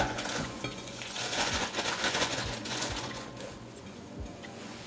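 Plastic zip-top bag crinkling and rustling as partly thawed, clumpy dog food is squeezed out of it into a stainless steel bowl. The crinkling is busiest for the first three seconds, then thins out.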